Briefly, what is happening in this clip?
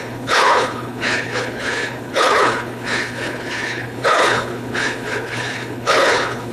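A man breathing hard through kettlebell swings with a 40 kg kettlebell.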